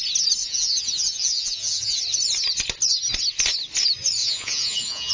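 Many fledgling songbirds chirping in rapid, high, overlapping begging calls, with a few sharp taps about halfway through.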